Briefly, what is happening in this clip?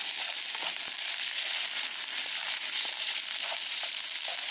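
Spaghetti with garlic cloves and chamnamul greens sizzling steadily in a frying pan on a camp gas stove as it is tossed with wooden chopsticks.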